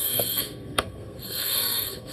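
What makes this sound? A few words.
servo motor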